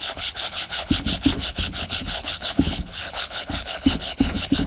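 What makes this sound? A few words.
sandpaper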